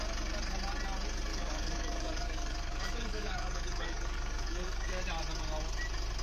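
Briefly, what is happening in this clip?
Tata 1109 bus's diesel engine idling steadily, running again after a replacement ECM and new starter and power relays were fitted.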